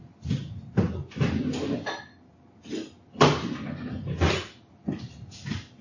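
Kitchen utensils clattering and knocking as someone rummages for a whisk: a run of short clicks and knocks with brief scrapes, the sharpest knock about three and a half seconds in.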